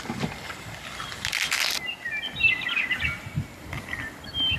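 A crisp, crackly crunch about one and a half seconds in, most likely a bite of crunchy taco shell close to the microphone. It is followed by small birds chirping in short, high calls.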